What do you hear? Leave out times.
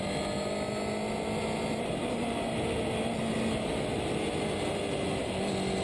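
Road-racing motorcycle's engine running hard around a track, under a steady rush of wind noise.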